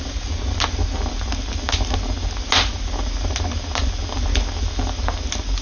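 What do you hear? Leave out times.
Firewood burning in a Russian stove: irregular sharp crackles and pops over a steady low rumble.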